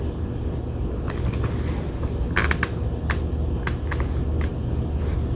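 Bed sheets and a pillow rustling as they are lifted and tucked by hand, with a cluster of short crisp rustles in the middle, over a steady low room hum.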